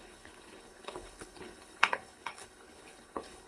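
Pata humba (pork hocks in a soy braising sauce) simmering in a stainless steel pot, with a low bubbling hiss and scattered sharp pops, the loudest about one and a half seconds in. The sauce is reducing down to a thick glaze.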